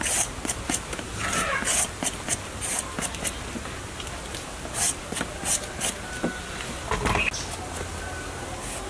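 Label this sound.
vegetable peeler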